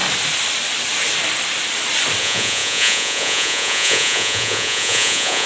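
Steady sizzling hiss of tofu deep-frying in a large wok of hot oil, with a couple of short clicks.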